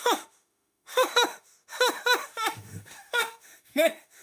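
A man laughing in a run of short bursts, beginning about a second in.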